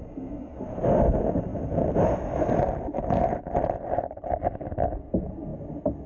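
Muffled water churning and bubbling as picked up by a camera submerged in an aquarium, with irregular short knocks in the second half.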